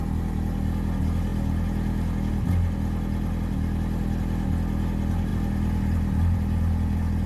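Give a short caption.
Evinrude E-TEC 115 HO two-stroke direct-injection outboard motor idling steadily.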